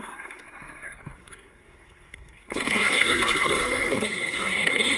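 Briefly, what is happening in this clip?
Underwater bubbling and gurgling of a scuba diver's air.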